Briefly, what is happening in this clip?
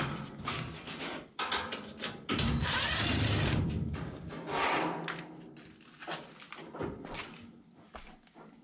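A cordless drill/driver running in several short runs.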